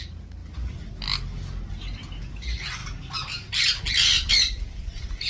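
Parrots in an aviary squawking: a string of short, shrill calls, with the loudest run of several calls about three and a half seconds in.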